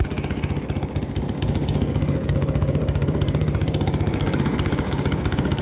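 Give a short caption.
Engine of a small wooden river boat running steadily while under way, a dense, even low chugging.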